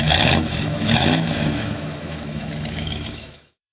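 Car engine revved twice in quick succession, then running on and fading out.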